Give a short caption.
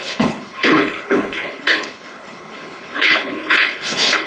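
Irregular metal clunks and knocks, about eight in all, as a Tremec TKX transmission is manhandled up against the engine's bell housing to line it up. Some of the knocks ring briefly.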